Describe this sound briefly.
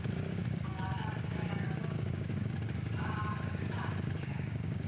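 Several dirt-bike engines idling together at a start line, with a couple of revs that rise and fall in pitch. A man's voice talks over them.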